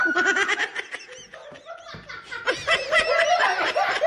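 A group of people laughing hard in rapid ha-ha bursts, easing off briefly about halfway through and then breaking out again.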